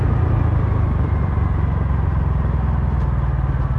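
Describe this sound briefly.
TVS Ronin's single-cylinder engine and exhaust running under way from the rider's seat: it pulls strongly.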